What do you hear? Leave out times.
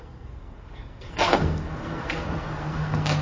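Street traffic noise with an emergency-vehicle siren sounding in rapid repeated rising sweeps that come faster and faster.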